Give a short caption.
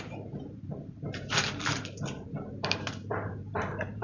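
Clear plastic packaging crinkling and rustling in the hands as a roll of handlebar tape is handled and unwrapped, with a few light knocks of handling.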